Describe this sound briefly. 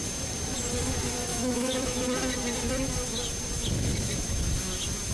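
A flying insect such as a fly or bee buzzing close past the microphone.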